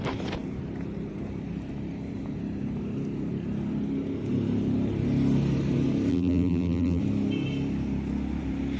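A motor vehicle engine running over road noise, getting louder about halfway through as it picks up speed, then holding steady.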